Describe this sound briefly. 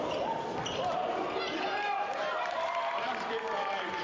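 A basketball being dribbled on a hardwood gym floor during live play, with players and spectators shouting and talking throughout, echoing in a large gym.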